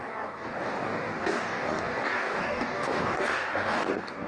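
Ball hockey play: irregular sharp clacks of sticks and the ball on a hard court over a steady background hiss.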